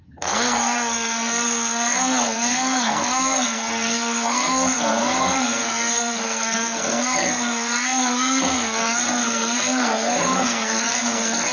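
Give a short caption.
Electric stick blender whipping cream in a steel bowl, its motor running steadily with a slightly wavering pitch.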